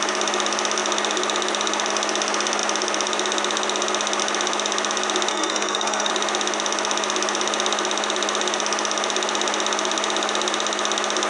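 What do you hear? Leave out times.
Film projector running: a steady mechanical whir with a constant hum and hiss that does not change.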